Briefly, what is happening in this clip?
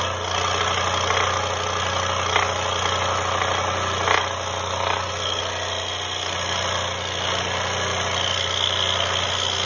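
DeWalt 16-inch scroll saw running steadily, its reciprocating blade cutting through a thick wooden spoon blank: a constant low hum under the steady noise of the cut.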